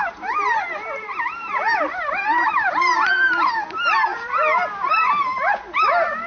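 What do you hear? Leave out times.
A litter of newborn White Swiss Shepherd puppies squealing and whimpering while nursing: many short, high, rising-and-falling squeaks overlapping one another without pause.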